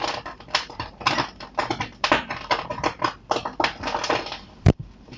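Irregular light clicking and scraping of a utensil working in a frying pan while eggs cook, with one sharp, loud click about four and a half seconds in.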